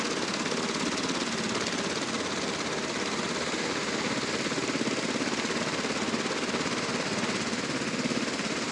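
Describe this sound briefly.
UH-60 Black Hawk helicopter running on the ground, its twin turboshaft engines and spinning main and tail rotors making a steady, loud drone with a fast beating pulse.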